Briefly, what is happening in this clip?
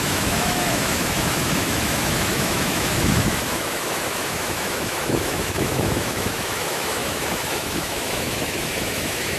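Waterfall rushing, a steady loud roar of falling water.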